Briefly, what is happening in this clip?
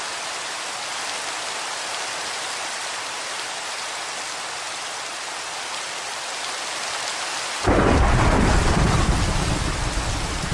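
Steady rain falling.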